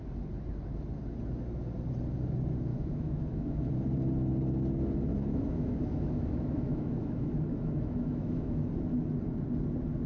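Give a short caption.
Engine and tyre noise heard inside a car's cabin while it cruises on an expressway.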